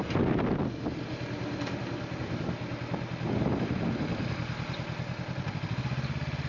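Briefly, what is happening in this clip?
Honda CB500X's parallel-twin engine running on the move, its pitch rising and falling several times with throttle and gear changes.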